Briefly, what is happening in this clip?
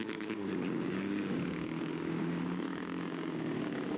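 Go-kart engine driven hard, its pitch rising and falling repeatedly with the throttle.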